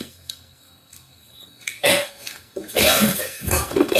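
A person coughing in several loud bursts, beginning about two seconds in.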